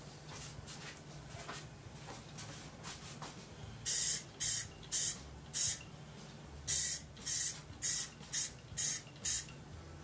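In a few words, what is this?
spray paint can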